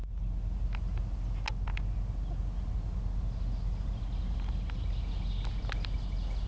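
Hens foraging in grass, with a few sharp pecking and scratching clicks, one much louder about one and a half seconds in, over a low, steady outdoor rumble.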